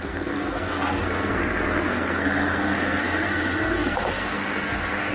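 Stand-mixer blender attachment running steadily, turned up a little, churning unsalted anari cheese with a splash of water into a smooth paste. A short knock about three and a half seconds in.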